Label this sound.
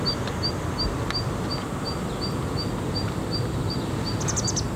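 car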